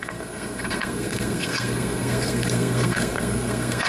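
Light clicks and taps of plastic fountain-pen ink cartridges being prised out of the slots of a gift box insert, with the sharpest click about four seconds in.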